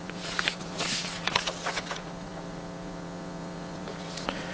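Steady electrical mains hum with a buzz of many overtones, unchanging throughout, with a few faint brief noises in the first two seconds.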